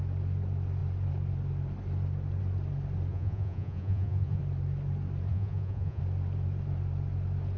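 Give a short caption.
Boat's gasoline engine running steadily while trolling: a constant low drone with a rushing noise of wind and water above it.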